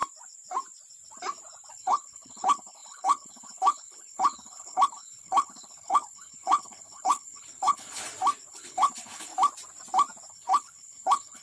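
White-breasted waterhen call, a short note repeated very evenly about 1.7 times a second, used as a lure call to draw waterhens to the trap.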